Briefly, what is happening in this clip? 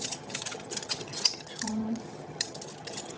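A plastic beef-stick wrapper crinkling and rustling in hand, a scatter of small crackles and clicks.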